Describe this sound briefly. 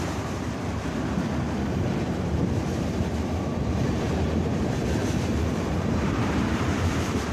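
A freight train of tank cars rolling past at close range: a steady, loud rumble of wheels running on the rails.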